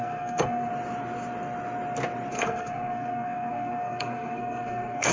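System fan being pressed into its mount in a Dell GX280 chassis: a few light clicks, then one sharp snap about four and a half seconds in as it locks into place. A faint steady tone runs underneath.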